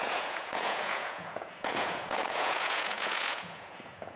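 Fireworks going off: five sharp bangs in the first two and a half seconds, the last two close together, each followed by a noisy tail that dies away by about four seconds in.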